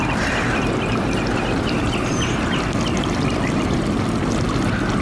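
Water jets of an inflatable splash pad sprinkler mat spraying up and pattering back onto the vinyl mat, a steady watery hiss.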